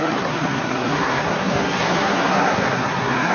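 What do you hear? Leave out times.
Steady rushing noise of wind on the microphone, growing slightly louder, with no boom or bang.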